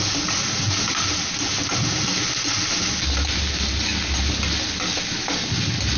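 Sliced onions, garlic and ginger sizzling in hot ghee and oil in a stainless steel pan, stirred with a metal spatula that scrapes and clicks against the pan.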